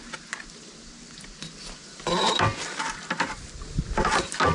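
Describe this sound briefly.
Water splashing and sloshing in several loud bursts as a landing net is dipped and worked in the water beside a metal boat, with sharp knocks and clatter on the hull between them.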